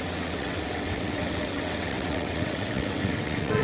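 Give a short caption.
Steady low rumble of a vehicle running, heard from the open cargo bed of a pickup truck.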